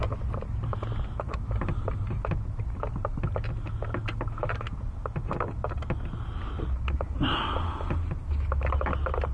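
Irregular metal clicks and clinks of a spark-plug socket and extension being handled and fitted around the engine, with a quicker run of clicks near the end. A steady low hum runs underneath.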